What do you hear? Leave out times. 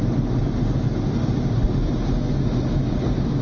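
Steady noise of a MiG-29's twin turbofan engines and rushing air inside the cockpit as the jet climbs.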